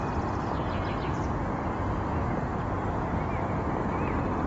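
Steady rush of river water with a few faint, high chirps over it.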